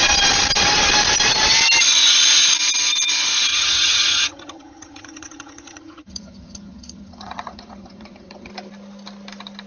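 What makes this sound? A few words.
angle grinder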